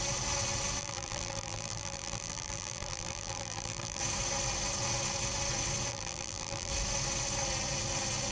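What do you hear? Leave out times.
Cordless drill running at a steady speed, its motor and gearbox whining with a high steady tone, spinning a rubber-covered cylinder on an arbor.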